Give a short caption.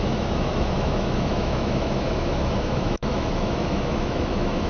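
Steady rumbling background noise of the kind picked up on a handheld microphone outdoors, with no distinct engine note.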